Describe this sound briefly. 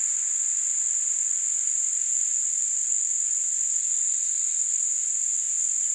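Insects trilling in one continuous, steady, high-pitched drone that doesn't break or change.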